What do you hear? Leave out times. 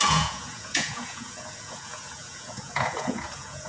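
Cooking at a steel stockpot: a string of clinks, knocks and splashes as winter melon pieces go into chicken broth and a plastic ladle stirs the soup.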